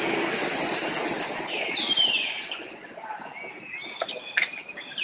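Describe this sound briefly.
Repeated short, high chirps that fall in pitch, scattered irregularly over a steady faint high hum.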